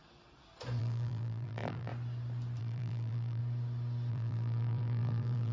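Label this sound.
tire changer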